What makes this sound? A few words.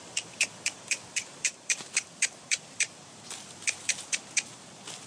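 tongue click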